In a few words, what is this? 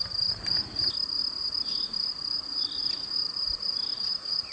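cricket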